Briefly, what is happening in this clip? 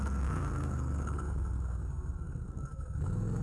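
Can-Am Renegade ATV's V-twin engine running hard under load, its revs rising and falling with the throttle.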